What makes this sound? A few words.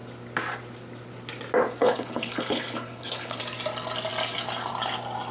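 pouring liquid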